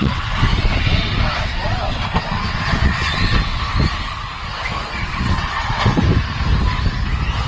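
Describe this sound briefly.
Electric RC buggies racing around a dirt off-road track, a faint motor and tyre noise heard under a steady low rumble.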